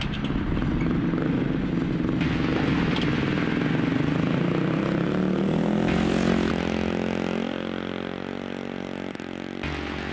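Engine of a large tracked off-road scooter running and revving, rising in pitch about halfway through and easing off near the end.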